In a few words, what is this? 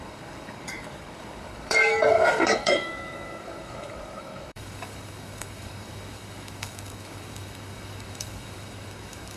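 pan lid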